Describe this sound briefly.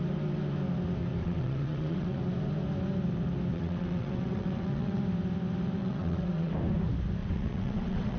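Hubsan Zino Pro quadcopter's motors and propellers humming steadily in forward flight, heard from a GoPro mounted on top of the drone.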